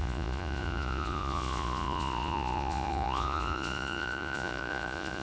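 Ambulance siren wailing over the low rumble of city traffic. The tone slides slowly down, jumps back up about three seconds in, and begins to slide down again near the end.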